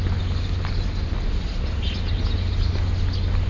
鹽埕區南端里, Kaohsiung City - walking
Walking through the park and parking, Birds singing, Morning park
Yancheng District, Kaohsiung City, Taiwan, 14 May 2014, 06:21